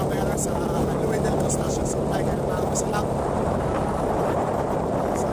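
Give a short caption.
A small motorcycle engine running at road speed, with wind buffeting the microphone.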